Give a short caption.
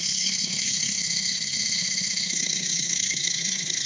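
Pancake electric motor with a spinning disc rotor, slowing down.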